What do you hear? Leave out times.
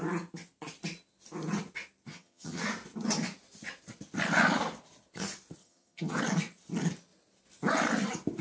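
Two dogs play-fighting.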